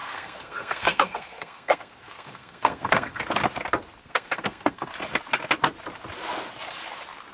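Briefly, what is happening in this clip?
Hard plastic box being handled in the back of a van: a quick run of knocks, clicks and clatters as it is lifted, shifted and set down, with clothing rustling around it.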